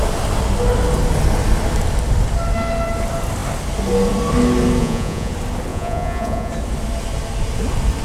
Dover, Kent, UK - Buoys in Dover Port
Metal buoys being struck by waves, some construction work going on in background.
October 2012